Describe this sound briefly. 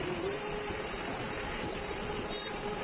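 CNC router spindle milling a white-faced board, together with a shop vacuum running as its hose sucks up the chips at the bit: a steady high whine over a continuous rushing noise.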